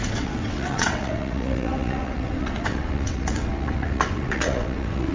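A few scattered light clicks and taps of parts being handled on a pressure cooker as its broken handle is taken off.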